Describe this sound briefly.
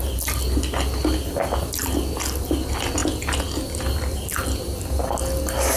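Close-miked eating of spicy instant noodles: wet chewing and mouth clicks throughout.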